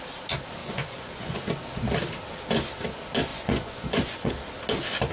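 Small spanner and hex driver tightening a nylock nut on a bolt: a string of sharp metal clicks, about two a second and irregularly spaced, as the spanner is worked round the nut.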